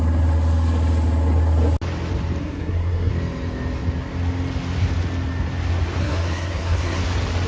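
Boat motor running with a steady low hum. A little over a second in, the sound cuts abruptly to a rougher, uneven engine rumble under a rushing noise of water and wind as the boat moves over choppy sea.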